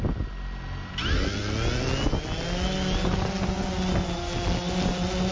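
DJI Phantom 2 quadcopter's motors spinning up: about a second in, their whine rises in pitch over a low rumble and then settles into a steady multi-tone hum, with wind on the microphone.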